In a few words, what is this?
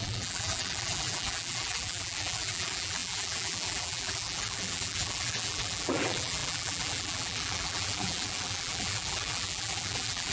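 frying pan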